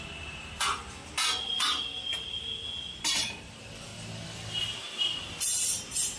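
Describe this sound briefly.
Irregular sharp knocks and clinks, about eight of them, over a steady low hum.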